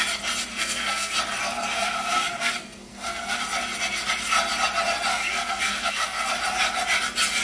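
Small spring mini whisk scraping rapidly round the bottom of a hot cast-iron skillet, mixing flour into melted lard for a roux. The scraping breaks off briefly about two and a half seconds in.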